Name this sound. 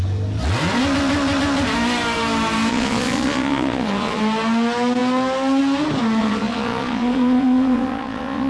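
race car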